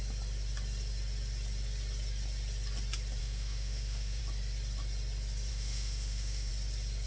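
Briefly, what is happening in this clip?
Ninja indoor grill running with a steady fan hum and faint sizzling of food cooking inside.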